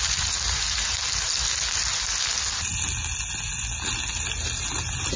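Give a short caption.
Hamburger patties frying in hot fat in an iron frying pan over charcoal: a steady sizzling hiss dotted with small crackles and spatters.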